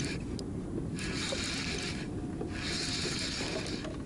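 Fishing reel being cranked in three spurts of about a second each while a hooked pike is played in on a bent rod.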